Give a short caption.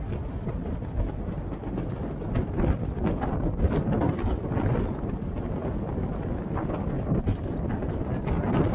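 A military-style Jeep driving along a forest road: the engine running steadily under way, with constant irregular rattling and knocking from the open body over the rough surface.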